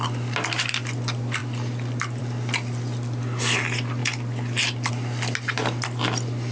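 Steamed Manila clams being eaten by hand close to the microphone: sharp, irregular clicks and clinks of the hard clam shells, with a few short wet mouth noises.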